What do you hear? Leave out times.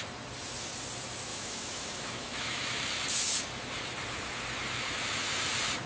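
Factory machinery noise: a steady hiss over a low machine hum.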